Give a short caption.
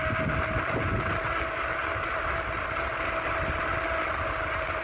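Steady rolling noise of wheels on asphalt while descending a mountain road, with a hum that rises slowly in pitch and wind buffeting the microphone.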